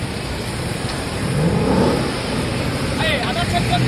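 A sports car's engine revving as it pulls away in street traffic, its pitch rising briefly about one and a half seconds in, over general traffic noise.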